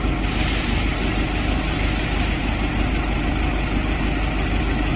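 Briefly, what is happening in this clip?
Mobile LED stage truck's engine idling steadily while its hydraulic system lifts the LED screen.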